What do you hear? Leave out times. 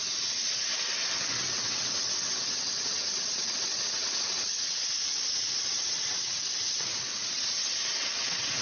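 CNC plasma cutter's torch cutting steel plate: a loud, steady hiss that dips briefly a few times.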